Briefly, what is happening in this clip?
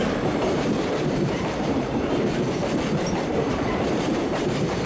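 Electric freight train passing.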